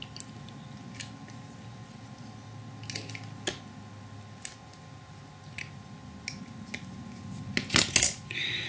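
Small clicks and ticks of pliers gripping and bending thin copper-coated wire (0.8 mm TIG rod) and handling it on a workbench, with a louder cluster of knocks about a second before the end.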